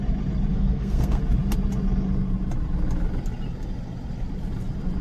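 Vehicle engine running steadily with a low hum, with a few light clicks about one and a half seconds in.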